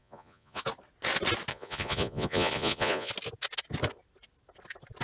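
Rapid small clicks and scrapes of a socket wrench and cable lug on a motor controller's terminal stud as a heavy power cable is bolted on; dense for a few seconds, then a single sharp click near the end.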